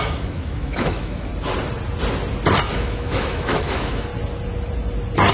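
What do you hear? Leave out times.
AC laminated push-pull solenoid (SA-2502) cycling on a force test rig while lifting about 1.5 kg of hanging weights by a wire.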